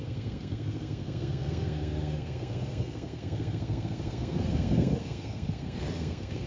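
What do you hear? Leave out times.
Sport bike engine running and revving up and down.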